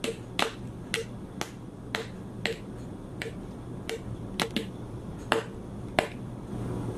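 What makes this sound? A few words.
fork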